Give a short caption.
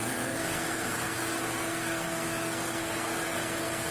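CNC router spindle running steadily through a cut, a whine over a broad hiss.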